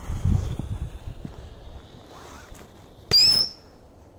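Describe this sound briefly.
A small whistling firecracker rocket is lit with a lighter and its fuse burns.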